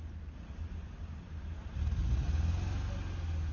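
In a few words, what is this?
ambulance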